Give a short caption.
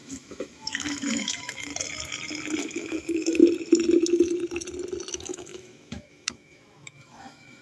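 Stainless steel electric kettle boiling water with green tea leaves in it.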